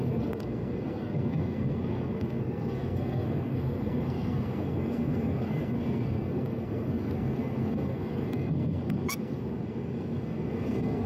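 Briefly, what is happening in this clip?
Inside an EMU800 electric multiple unit running at speed: a steady low rumble of wheels on rail and the carriage body.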